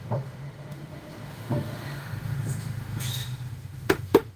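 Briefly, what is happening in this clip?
A steady low rumble with a few handling knocks on the mixer grinder's plastic housing as its coupler is worked by hand.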